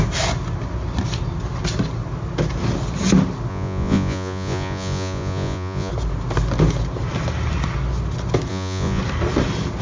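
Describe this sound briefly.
Cardboard product boxes being handled and opened: sliding and rustling, with scattered light knocks and clicks as boxes are set down on a wooden table.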